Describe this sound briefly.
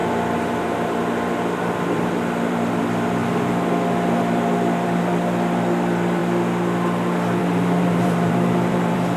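A steady machine hum with a low droning tone, unchanging throughout.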